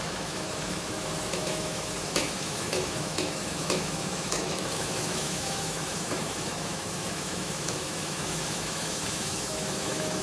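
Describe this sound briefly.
Potato fries sizzling as they deep-fry in hot oil in a metal kadhai, stirred with a wire-mesh skimmer. The skimmer taps and scrapes against the pan now and then.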